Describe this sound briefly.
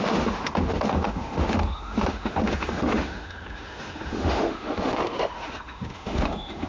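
Late-2000s Chevrolet Impala's plastic center console being handled and set back in place over the shifter.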